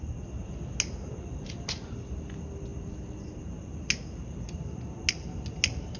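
Gas lighter's igniter clicked about six times at uneven intervals without the flame catching, which the user suspects is because the lighter has run out of gas.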